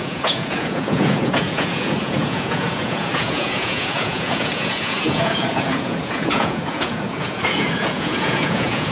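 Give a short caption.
Passenger train carriage rolling across a steel trestle viaduct: irregular clicks and knocks from the wheels and carriage over a steady rumble of rolling noise.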